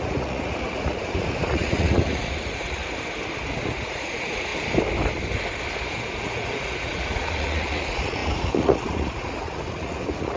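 Street ambience: road traffic running steadily in the background, with a few short knocks over it.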